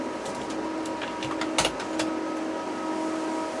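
A door being shut, a single sharp thump about two seconds in, with a few lighter clicks around it, over a steady hum of several fixed pitches from the running test equipment.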